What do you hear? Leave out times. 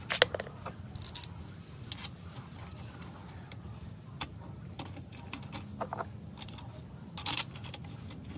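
Ratchet wrench clicking and metal tools clinking against a cast-iron engine block as the connecting-rod cap bolts are tightened.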